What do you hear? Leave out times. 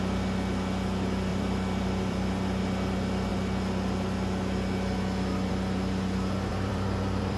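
Steady low machine hum with a buzzing tone from the welding equipment during TIG welding of a stainless slip-on flange to a pipe.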